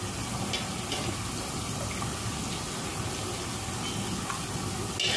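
Sauce simmering faintly in a stockpot while a metal spoon skims oil off the top into a small glass. There are a couple of light clinks and one sharp clink of the spoon against the glass near the end.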